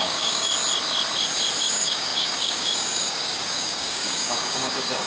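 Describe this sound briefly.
Night insects chirping in several steady, shrill, overlapping layers.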